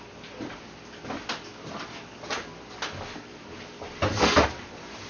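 Scattered light knocks and clicks, with a louder clatter about four seconds in, from someone handling things while fetching a knife in a kitchen.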